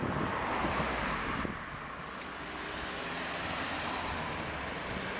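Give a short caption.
Cars and a pickup truck driving past one after another, with engine and tyre noise on the road.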